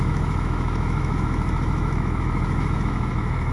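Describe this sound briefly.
Heavy diesel engine of earth-moving machinery running at a steady, low, even note.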